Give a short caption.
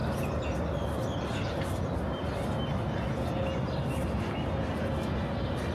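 Outdoor background noise: a steady low rumble and a faint steady hum, with small birds chirping on and off throughout.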